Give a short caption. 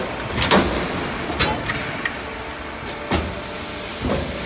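Sheet-metal roll forming line for sound barrier panels running.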